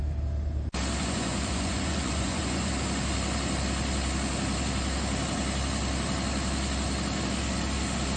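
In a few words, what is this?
boat engine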